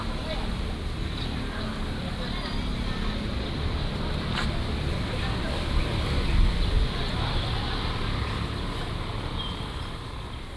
鹿港天后宮, Lukang Township - In front of the temple square
In front of the temple square, tourist